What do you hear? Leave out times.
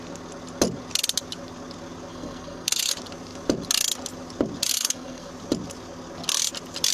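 Ratchet load binder being worked to tension a lashing chain.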